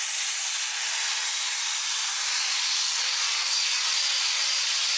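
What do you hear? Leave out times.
Super stock diesel pickup truck engine running with an even pulsing and a faint whine.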